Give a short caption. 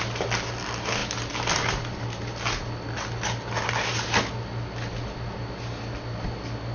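A cardboard box of cellophane-wrapped Panini Mosaic card packs opened by hand and the packs pulled out and stacked: scattered rustling, crinkling and light knocks.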